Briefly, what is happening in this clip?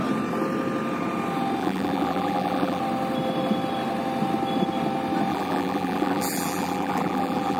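JCB 3DX backhoe loader's diesel engine running steadily with the hydraulics working, with a steady whine on top, as the machine levers itself onto a flatbed truck.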